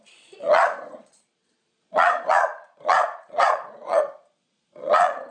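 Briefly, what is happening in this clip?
Dog barking loudly at its own reflection in a mirror, in volleys of two to four sharp barks with short pauses between: alarm barking at what it takes for an intruding dog.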